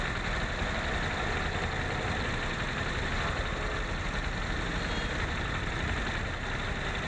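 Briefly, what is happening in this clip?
Honda NC700X's parallel-twin engine idling steadily while the bike stands still.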